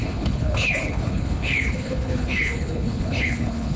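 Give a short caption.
A bird calling: two rough notes.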